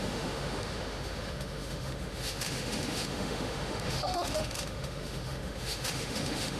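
A kitchen knife slicing a squid on a wooden cutting board, with a few light clicks of the blade against the board, over a steady background rumble. A little past the middle comes a brief high sound in three quick peaks.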